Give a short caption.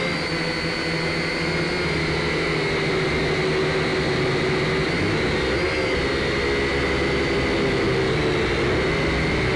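Syma X5C quadcopter's four small motors and propellers whining as it flies, heard up close through its onboard camera. The pitch keeps wavering up and down.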